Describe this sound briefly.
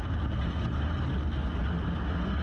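Outlaw kart engines racing on an indoor dirt track, heard from the stands, their pitch rising and falling as the karts go round.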